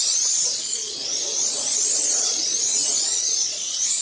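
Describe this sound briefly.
Several 1/32-scale slot cars racing together on a multi-lane track: their small electric motors whine, each rising and falling in pitch as the cars speed up and slow for the corners, overlapping without a break.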